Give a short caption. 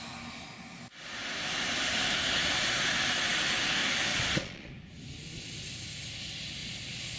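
Narrow-gauge steam locomotive hissing steam.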